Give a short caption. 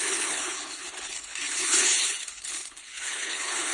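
Homemade rain stick: rice pouring through a cardboard paper towel tube past a twist of aluminium foil, making a rain-like hiss that rises and falls in several swells as it runs.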